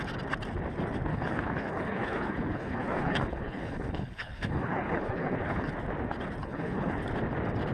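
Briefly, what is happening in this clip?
Wind rushing over the microphone while riding a GT DHi downhill mountain bike on a rocky dirt trail, mixed with tyre noise and the rattle of the bike, with sharp clicks and knocks scattered through.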